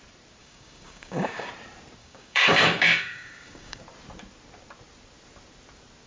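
Steel vise crank handle clanking twice against metal, each knock close to the last, with a short metallic ring afterwards; a softer rattle comes about a second before.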